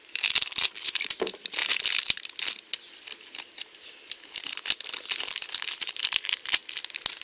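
Crinkly plastic blind-bag wrapper being crumpled and pulled open by hand, in irregular crackly bursts with small clicks.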